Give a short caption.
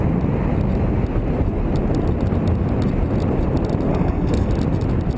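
Riding a motorcycle: wind buffeting the camera microphone over a steady low engine and road rumble.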